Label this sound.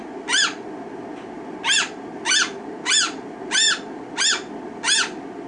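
conure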